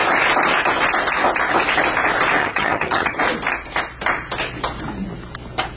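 A room full of people applauding: dense clapping at first that thins out over about five seconds into a few scattered claps near the end.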